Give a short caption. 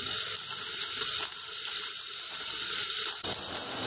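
Dried round scad (galunggong) frying in hot oil in a wok: a continuous sizzle with crackles.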